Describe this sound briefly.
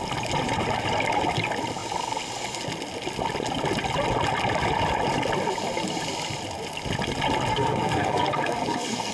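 Scuba diver breathing through a regulator underwater.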